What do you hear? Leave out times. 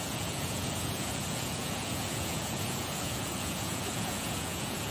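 A river in flood, a fast muddy torrent rushing past the bank in one steady, unbroken wash of noise.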